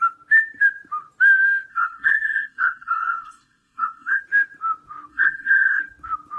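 A simple tune whistled in short, clean notes, about two or three a second. It breaks off briefly just before the middle, and the last notes slide downward.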